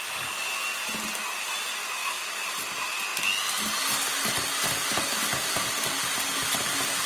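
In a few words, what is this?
hand mixer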